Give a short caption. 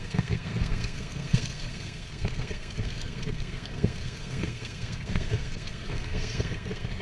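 Scott mountain bike descending a dirt trail.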